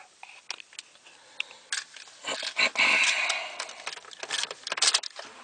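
Keys clicking and jingling at the truck's ignition as the key is handled: a run of small, sharp, irregular clicks, with a short rush of noise about three seconds in.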